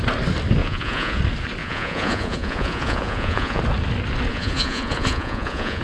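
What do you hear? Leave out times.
YT Capra Core 1 MX full-suspension mountain bike ridden fast down a dirt and stone forest trail: tyres crunching and skittering over dirt and stones, and the bike rattling over bumps, with steady wind rumble on the microphone that swells as speed picks up.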